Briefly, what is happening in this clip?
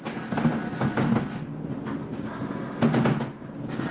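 Factory workshop noise: irregular knocks and clanks of aluminium ladder parts being handled, over a steady background noise.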